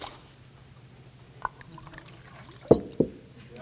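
White wine being poured into a glass: mostly quiet, with a few short, faint liquid drip and splash sounds, the loudest near the end.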